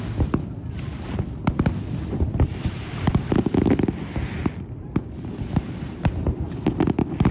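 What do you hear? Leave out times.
Large fireworks display: aerial shells bursting in rapid, continuous succession, a dense run of sharp bangs and deep booms with crackling among them.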